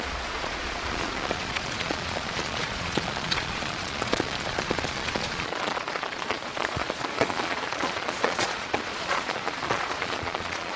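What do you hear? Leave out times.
Heavy rain falling on tent fabric, a steady hiss dotted with many sharp drop impacts.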